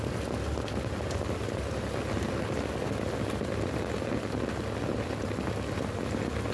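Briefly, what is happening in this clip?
Heavy rain on a stone-paved street and sidewalk: a steady rush of rain with many distinct sharp drop impacts splashing on wet paving and puddles.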